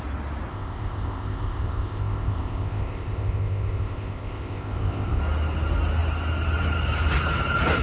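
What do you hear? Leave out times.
R179 New York City subway train running on elevated track.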